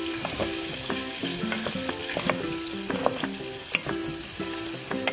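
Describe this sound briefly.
Vegetables and crispy fried chicken sizzling in a white enamel pot as a wooden spoon stirs them, with frequent clicks and scrapes of the spoon against the pot.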